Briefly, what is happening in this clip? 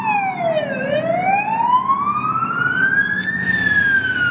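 Several emergency-vehicle sirens wailing together as a convoy of fire trucks approaches.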